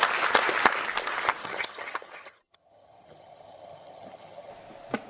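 Audience applauding, a dense clatter of many hands that cuts off abruptly about two and a half seconds in. After that the hall is quiet, with a faint steady hum and a single knock near the end.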